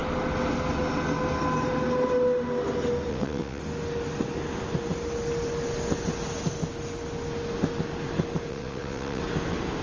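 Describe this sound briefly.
Chinese SS8 electric locomotive hauling 25Z passenger coaches approaches and passes.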